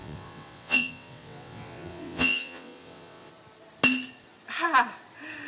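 Rubber mallet striking the top of a water-filled glass bottle three times, about a second and a half apart; each blow is a sharp clink with a brief glassy ring, and the bottle holds.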